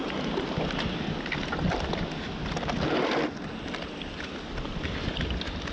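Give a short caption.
Wind rumbling on the microphone, with scattered small clicks and rustles of wet fish being handled in a plastic bucket.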